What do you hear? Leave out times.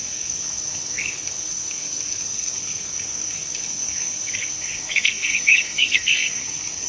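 Outdoor insect chorus: a steady, high-pitched trill of crickets or similar insects.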